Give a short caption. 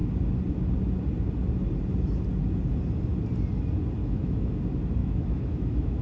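Steady cabin noise inside an Airbus A321-211 airliner in flight: rushing air and the running of its CFM56 engines, loud and even.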